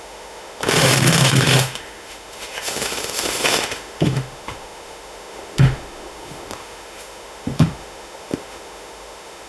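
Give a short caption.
A tarot deck shuffled by hand, the cards rustling and slapping together.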